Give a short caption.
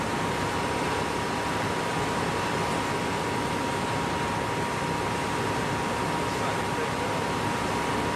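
Excavator engine running under load while its hydraulic drive head turns a steel ground screw into the ground: a steady, heavy machine noise.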